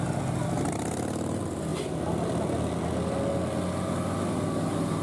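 Road vehicles' engines running close by as traffic passes, with a steady low drone that gets louder a moment in.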